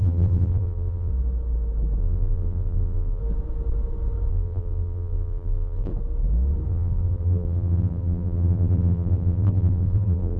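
Off-road vehicle engine running under load, its revs rising and falling as it climbs over rough, muddy ground, with a deep, loud rumble throughout.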